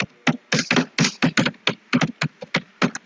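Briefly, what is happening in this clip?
Typing on a computer keyboard.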